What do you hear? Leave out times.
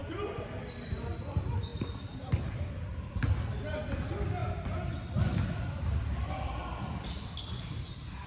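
Basketball game on a hardwood gym floor: the ball bouncing again and again, sneakers giving short high squeaks, and players calling out, all echoing in the large hall.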